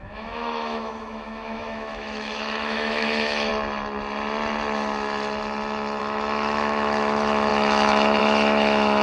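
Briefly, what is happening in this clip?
Yamaha Sidewinder snowmobile's turbocharged three-cylinder four-stroke engine revving unevenly under throttle in deep powder.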